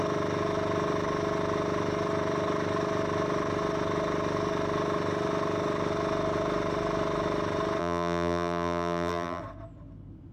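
Leybold DIVAC diaphragm vacuum pump running steadily with an even hum while evacuating a bell-jar vacuum chamber, then switched off about nine and a half seconds in, its sound stopping abruptly to leave only a faint hiss.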